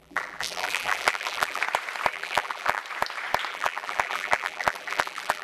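Audience applauding, starting suddenly about half a second in, with a few claps near the microphone standing out in a steady beat of about three a second.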